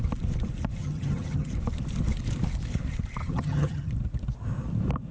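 Wind buffeting the microphone in a steady low rumble, with a few short sharp clicks and splashes as a hooked largemouth bass is reeled to the boat and thrashes at the surface.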